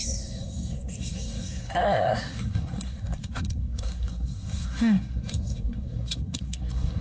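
A rhinestone steering wheel cover being worked onto a car's steering wheel: rubbing and scraping of the cover against the wheel, with a brief louder scuffle about one and a half seconds in and a few sharp clicks near the end, over a low steady hum.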